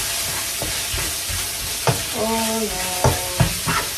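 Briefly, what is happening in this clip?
Diced chicken breast sizzling in oil with spice paste in a frying pan, stirred with a spatula that knocks and scrapes against the pan at irregular moments. The chicken is frying to cook it right through.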